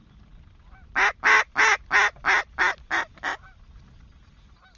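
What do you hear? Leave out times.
Speckle-belly (greater white-fronted) goose calling.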